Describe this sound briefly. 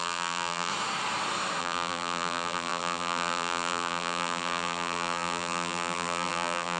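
Twin jet engines of a Boeing 757 (the C-32A flown as Air Force One) running at taxi power.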